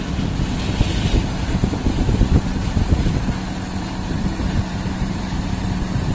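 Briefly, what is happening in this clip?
Dump truck's diesel engine running steadily while driving the hydraulic hoist that tips the loaded body.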